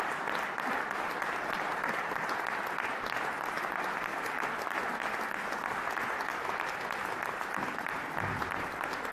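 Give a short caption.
Theatre audience applauding.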